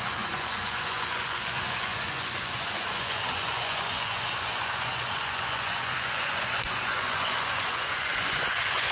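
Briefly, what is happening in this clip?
HO scale model diesel locomotive running on the layout track, a steady whir and rattle of its electric motor and wheels rolling on the rails.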